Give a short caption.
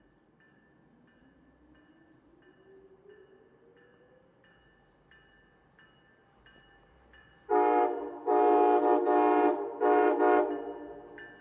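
Amtrak ACS-64 electric locomotive sounding its multi-chime horn in a hornshow.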